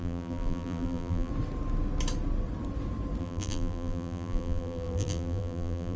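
Three faint computer mouse clicks, about a second and a half apart, over a low steady electrical hum.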